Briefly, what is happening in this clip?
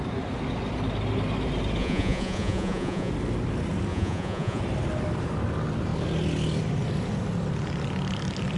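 Steady traffic noise from a busy city road, cars, trucks and motorcycles passing with a continuous rumble.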